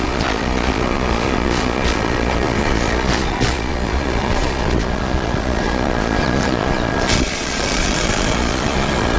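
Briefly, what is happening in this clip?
Passenger train running into a station: a steady rumble of wheels on rails with a constant clatter of clicks over the rail joints and points.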